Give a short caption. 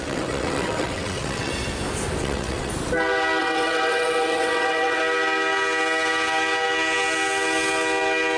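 A loaded freight train's tank cars and gondolas rolling slowly past.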